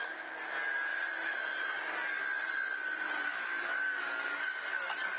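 Ryobi circular saw running under load as it cuts through a plastic lattice panel, a steady whine over the rasp of the blade in the cut.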